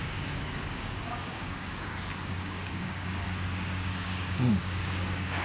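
A steady low mechanical hum over a faint background din, with one short falling tone about four and a half seconds in.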